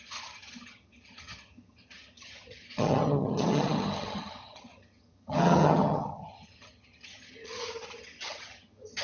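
Two heavy, sigh-like breaths through a full-face mask, the first about two and a half seconds in and the second about five and a half seconds in, with faint shuffling between them.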